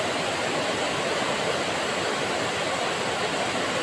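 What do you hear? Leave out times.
Waterfall sheeting down a broad rock face into a plunge pool: a steady, unbroken rushing of falling water.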